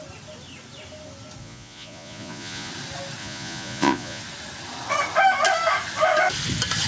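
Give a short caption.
Chicken and shredded ginger sizzling in a hot aluminium wok as a metal spatula stirs them, with a rooster crowing several times.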